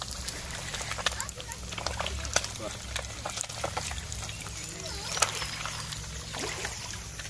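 Fish frying in oil in a pan over a wood fire: a steady sizzle broken by scattered small crackles and pops.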